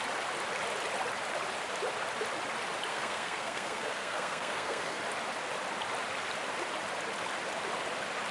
Walking along the river in the dark, following the direction of the river, the sound flows from left to right and the volume rises and falls.
Recorded with a zoom H4n's internal mics.
West Yorkshire, UK, 18 July